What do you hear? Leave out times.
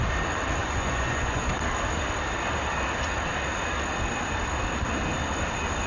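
Boeing 747-245F's four jet engines running at taxi power: a steady jet noise with a deep rumble underneath.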